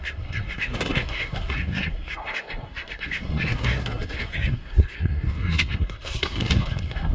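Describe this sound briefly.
A backyard flock of ducks and chickens calling: many short quacks and clucks in quick succession, one after another.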